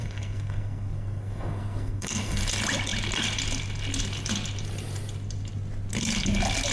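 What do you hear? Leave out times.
Metal tongs lifting pieces of seared tuna out of a bowl of ice water: water sloshing and dripping in two spells.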